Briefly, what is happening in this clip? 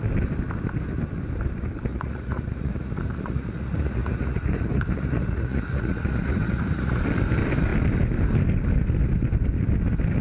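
Honda CB 500 motorcycle riding under power, its engine running beneath heavy wind buffeting on the microphone.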